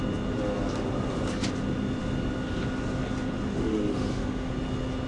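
Steady room hum from a fan, with a few fixed steady tones running through it.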